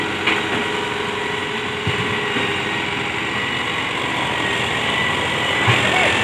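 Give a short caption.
Old Hitachi UH07 excavator's diesel engine running steadily under working load with its hydraulics, with a few knocks and clanks from the boom and bucket.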